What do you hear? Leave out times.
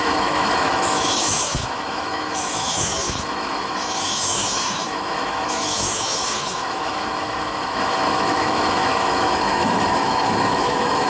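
Bench grinder running with a steady motor hum while a steel scissor blade is pressed against the grinding wheel to shape it into a knife.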